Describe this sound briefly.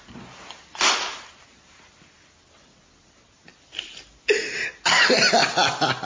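A man laughing.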